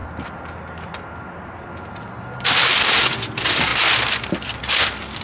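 Masking tape being pulled off its roll in three short rasping rips, starting a little before halfway through.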